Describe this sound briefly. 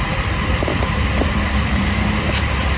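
Baby sulcata tortoises biting and tearing chopped leafy greens: a few crisp leaf-tearing crunches.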